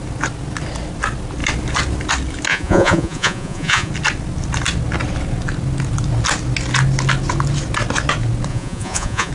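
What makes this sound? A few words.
slime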